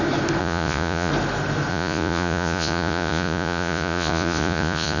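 Lovebird nibbling a lettuce leaf: faint, scattered crisp clicks as its beak tears at the leaf, over a faint steady high hum.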